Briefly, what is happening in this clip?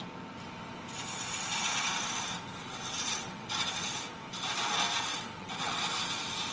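Wood lathe running with a steady whine while a 5/16-inch wrench is held against the spinning wooden tenon as a size gauge.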